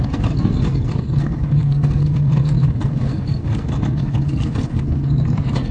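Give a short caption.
Engine and road noise inside a moving vehicle's cabin.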